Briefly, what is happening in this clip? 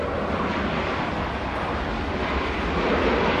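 Jet airliner engines running loud and steady: a Ryanair Boeing 737 rolling out on a wet runway after landing.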